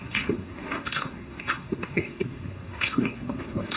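Close-up chewing of a mouthful of milk chocolate with a soft liquid-caramel filling: quiet, irregular wet mouth clicks and smacks.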